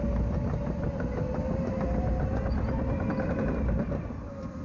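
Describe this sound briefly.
CAT 953K track loader running under work: a steady, loud machine drone with a whine that wavers up and down in pitch.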